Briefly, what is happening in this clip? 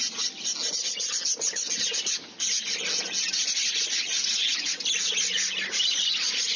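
A flock of budgerigars chattering all at once: a dense, unbroken stream of high chirps, warbles and squeaks.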